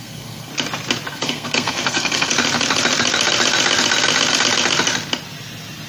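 Sewing machine stitching a seam: a few slow separate clicks about half a second in, then a rapid, even clatter of stitches that stops suddenly about five seconds in.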